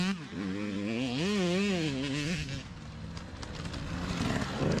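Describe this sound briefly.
Youth dirt bike engines revving as several bikes pass one after another through a dirt corner, the engine pitch rising and falling again and again as the riders work the throttle.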